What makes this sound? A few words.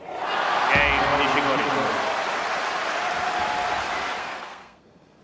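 tennis rally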